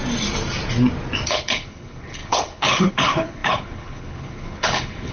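A man eating a mouthful of rolled omelette from a metal spoon, making short sharp mouth and throat noises, most of them bunched together in the middle.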